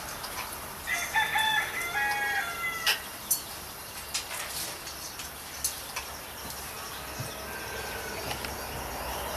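A rooster crowing once, a crow of several level-pitched syllables starting about half a second in and lasting about two seconds, followed by a few sharp clicks.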